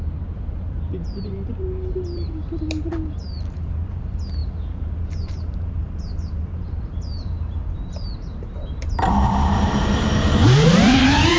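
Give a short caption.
A bird repeatedly giving short, downward-sliding chirps over a low background rumble.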